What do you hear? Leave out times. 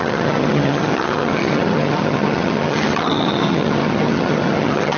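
Squash rally on a glass court.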